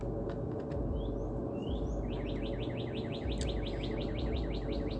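Wild bird singing: a few short rising chirps, then from about two seconds in a fast trill of repeated notes, about eight a second, over steady low background noise.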